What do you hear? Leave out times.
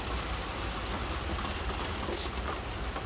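Steady rain falling on surfaces.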